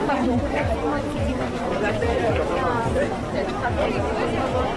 Soundscapes > Urban
Calpe Market 6
people, street, field-recording, Tascam-DR-40X, spanish, market, voices, chatter